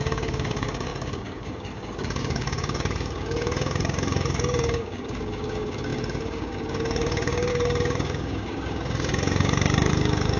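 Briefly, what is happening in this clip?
Eicher 380 tractor's diesel engine running under load as it pulls a loaded trolley through a flooded, muddy field.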